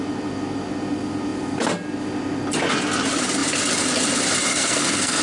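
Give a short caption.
Toyota flatbed sewing machine stitching a seam.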